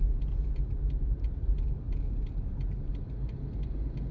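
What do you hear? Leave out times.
Car running, heard from inside the cabin.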